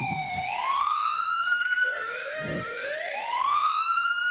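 Ambulance siren on a slow wail. The pitch falls, then rises and holds high, and a second rising sweep overlaps from about halfway through.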